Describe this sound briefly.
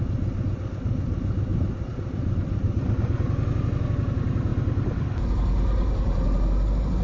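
Kawasaki Vulcan 2000's big V-twin engine running under way, a steady low throb.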